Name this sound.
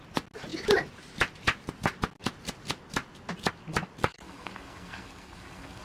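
knife chopping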